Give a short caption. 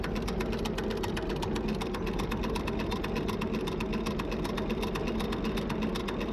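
IMT tractor's three-cylinder diesel engine running steadily with a fast, even clatter of firing strokes. It is running well again after a stuck injector nozzle was dealt with.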